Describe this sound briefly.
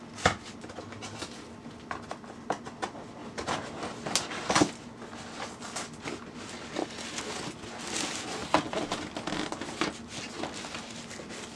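A taped cardboard shipping box being worked open by hand: scattered knocks and clicks with bursts of scraping and tearing of cardboard and tape, over a steady hum. The box is tight and slow to open.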